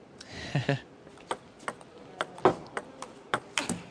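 Table tennis ball clicking sharply off the table and bats in a quick run of strikes about a third to half a second apart, one louder crack near the middle.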